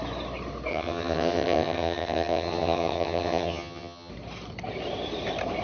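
Traxxas RC truck doing donuts on grass and dirt: its motor whines as it revs while the tyres spin and tear at the ground. The sound swells and fades as the truck circles, dipping about two-thirds of the way through.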